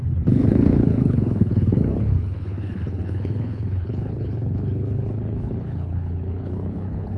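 A motor vehicle engine running close by. It comes in abruptly about half a second in, is loudest for the next two seconds, then settles to a steadier drone.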